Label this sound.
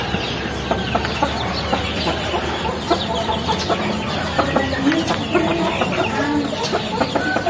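chicken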